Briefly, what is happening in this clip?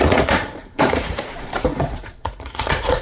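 Hands opening a cardboard trading-card box and pulling out the wrapped card packs: irregular crinkling, rustling and scraping.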